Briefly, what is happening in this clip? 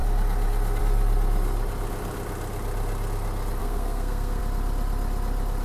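Belarus MTZ 95.5 tractor's diesel engine running, heard from inside the cab.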